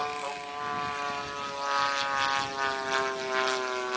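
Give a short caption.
Radio-controlled model Pitts biplane's engine and propeller running steadily in flight.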